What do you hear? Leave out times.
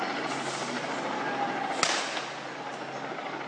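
Street protest noise: crowd sound under a steady, rapidly pulsing hum.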